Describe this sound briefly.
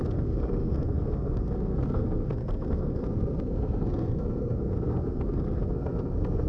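Steady low rumble of a vehicle driving: engine and road noise at an even pace, with no change in speed.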